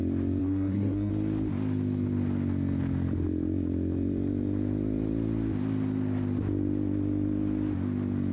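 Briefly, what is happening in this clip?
Crossfire CF 250 Twin motorcycle's twin-cylinder engine and exhaust accelerating hard through the gears.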